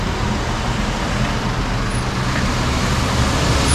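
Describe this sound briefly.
Street traffic: car engines running and passing at close range.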